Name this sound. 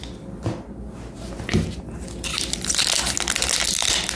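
card pack wrapper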